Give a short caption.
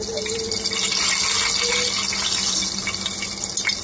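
Hot cooking oil sizzling and crackling in a wok as whole fish fry.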